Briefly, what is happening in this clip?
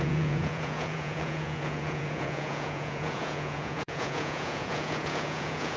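Airboat's engine and propeller running at speed: a loud, steady drone over a rushing hiss.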